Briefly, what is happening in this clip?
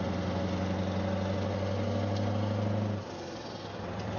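Scania R500's straight-piped V8 heard from the cab under load, its note dropping away briefly several times between pulls, as at gear changes, with a high whistle rising and falling over each pull.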